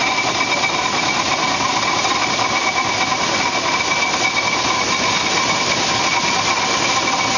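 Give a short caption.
Belt-driven Sandwich corn sheller running steadily while shelling ear corn, a continuous mechanical clatter with a steady high whine from the turning machinery.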